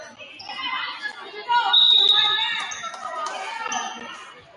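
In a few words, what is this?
gym crowd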